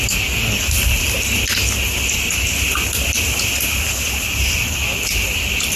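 People eating steamed apple snails by hand: scattered small clicks of toothpicks and shells, with chewing.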